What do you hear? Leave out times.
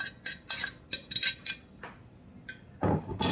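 Utensil clicking and scraping against a bowl as mashed bananas are emptied into a stainless steel mixing bowl.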